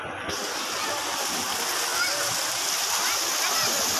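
Fountain jets splashing into a pool: a steady rushing splash that grows brighter and fuller about half a second in, with the chatter of a crowd beneath it.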